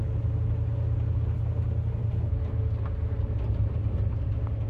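Safari tour truck's engine running steadily as the vehicle drives, a low rumble with a steady hum above it.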